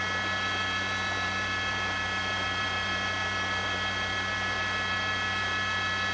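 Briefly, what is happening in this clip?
Steady helicopter cabin noise picked up by the reporter's open microphone: a low hum with a set of unchanging high whining tones over a hiss.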